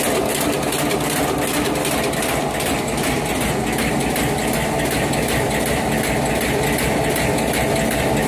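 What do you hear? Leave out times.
LSD-700B automatic high-speed paper bag making machine running in production at about 159 bags a minute: a steady mechanical running noise with a fast, even beat of its cutting and folding strokes.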